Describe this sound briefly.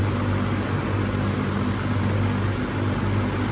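Lasko Weather-Shield box fan with its grills off, its PSC motor running on low speed. A steady low motor hum sits under an even rush of air from the spinning blade.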